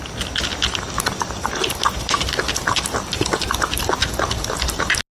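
A dog eating dry kibble and wet meat chunks from a wooden bowl: a fast, uneven run of wet smacks, chewing and licking clicks, which stops abruptly near the end.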